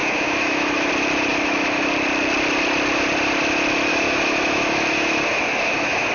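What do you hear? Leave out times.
Quad bike engine running on a dirt track.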